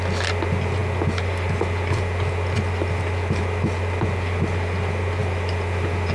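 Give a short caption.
Chewing close to the microphone, with irregular small clicks of wooden chopsticks against a bowl, over a steady low electrical hum.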